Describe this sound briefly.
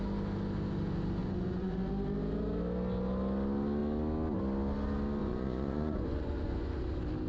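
Four-cylinder sport motorcycle engine heard on board at speed over steady wind rush.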